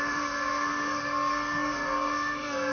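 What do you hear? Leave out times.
Electric hand planer running and shaving a wooden board.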